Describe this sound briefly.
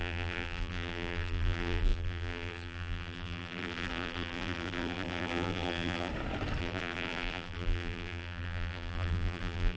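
Mountain bike riding downhill on a cold trail: wind buffeting a chest-mounted camera's microphone as a steady low rumble, with tyre and trail noise rising and falling over it.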